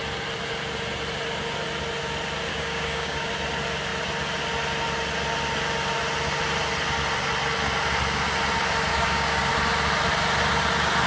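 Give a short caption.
Volvo TP21 'Sugga' with its straight-six side-valve engine running as it drives up a snowy road towards the listener, growing steadily louder as it approaches.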